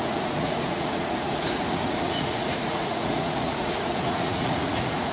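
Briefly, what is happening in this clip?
Steady, loud din of a hot forging press line running, with heavy machinery noise and no distinct blows.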